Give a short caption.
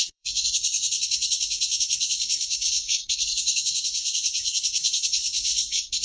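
Cucak jenggot bulbul singing.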